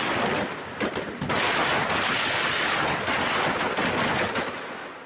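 Firecrackers packed inside a burning Ravana effigy going off in a dense, rapid string of loud bangs and crackles, breaking off abruptly and starting again a few times.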